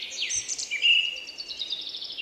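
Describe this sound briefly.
Birds singing and chirping.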